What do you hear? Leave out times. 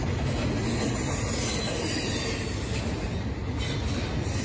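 Norfolk Southern double-stack intermodal freight train rolling past: a steady rumble of steel wheels on rail from the container cars, with faint high wheel squeals coming and going.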